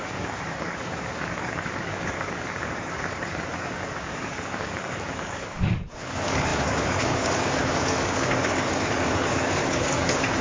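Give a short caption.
Heavy rain pouring down onto wet, flooded pavement: a steady hiss.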